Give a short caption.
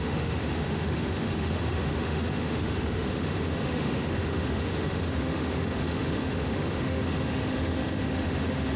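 Bus engine running steadily with road noise, heard from inside the front cabin while the bus drives at speed; a constant whine sits over the drone.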